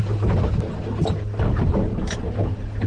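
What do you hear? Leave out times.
Sea water lapping and slapping against the hull of an offshore center-console fishing boat.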